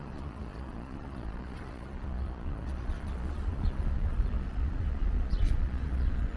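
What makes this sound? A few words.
traffic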